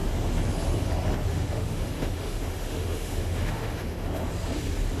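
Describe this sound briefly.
Passenger train running along the track, heard from inside the coach: a steady low hum and rolling wheel noise, with a faint high-pitched squeal of wheels on the rail coming and going as the train takes curves.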